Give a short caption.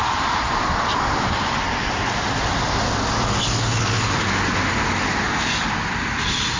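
Road traffic noise.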